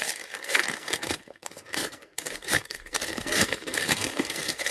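A striped paper bag crinkling and rustling as hands open and unwrap it. There is a brief lull about one and a half seconds in.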